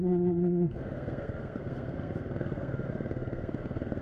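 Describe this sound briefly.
Small motorcycle engine running steadily while riding over a rocky gravel track.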